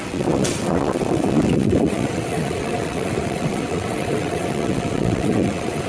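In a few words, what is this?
welding gear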